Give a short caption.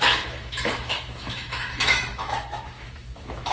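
A handful of sharp, irregularly spaced knocks and clicks, like small hard objects being handled and set down, over a low steady hum.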